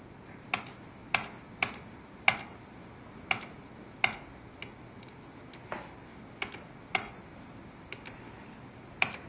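About a dozen sharp, irregular clicks of computer controls, paging through images on a workstation, with a short pause near the end before two more clicks.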